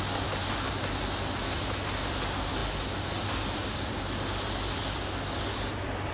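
Gravity-feed spray gun spraying a coat of candy paint: a steady hiss of atomising air that cuts off about five and a half seconds in when the trigger is released. A steady low hum runs underneath.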